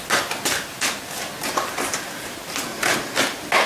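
Tarot cards being handled on a wooden table: a string of about a dozen light, irregular clicks and taps, the sharpest near the start and just before the end.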